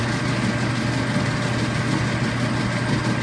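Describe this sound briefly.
Polarvision movie player running.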